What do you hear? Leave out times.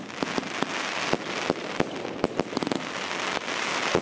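Chain-fused consumer firework cakes (VIP cakes) firing shot after shot: a dense, rapid string of launch thumps and bursts, with several stretches of continuous crackling hiss from glittering stars.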